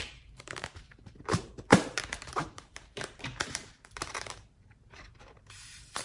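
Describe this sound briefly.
Close-up handling noises of glue-filled rubber balloons being squeezed and turned over a plastic bowl.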